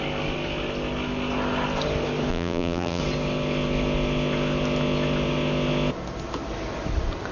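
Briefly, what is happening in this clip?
Gaggia Anima Prestige bean-to-cup machine running the rinse stage of its descaling cycle: the water pump buzzes steadily and grows louder.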